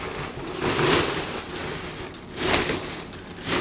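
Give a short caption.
Tissue paper and plastic wrapping rustling and crinkling in irregular bursts as it is handled.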